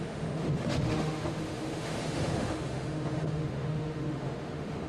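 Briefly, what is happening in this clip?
Motorboat engines running at speed through rough inlet water, with wind on the microphone and the rush of water and spray.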